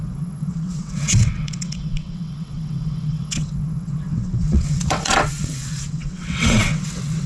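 A few sharp clicks from a disposable lighter being flicked to heat shrink tubing over a fishing knot, then a knock near the end as the lighter is set down on a wooden desk, over a low steady hum.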